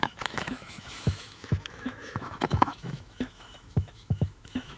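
Irregular plastic clicks and knocks from hands handling a VW Golf 5 accelerator pedal assembly and its wiring plug in the footwell, a dozen or so sharp taps spread unevenly over a few seconds.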